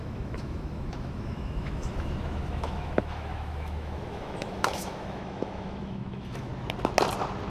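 Sharp cracks of a cricket bat striking the ball in practice nets: a faint one about two and a half seconds in, a loud one about four and a half seconds in and a quick few near the end, over a steady low background rumble.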